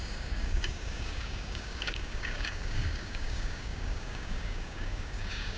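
Wind rumbling on an action camera's microphone during a chairlift ride, with a few light clicks about a half, one and a half and two seconds in.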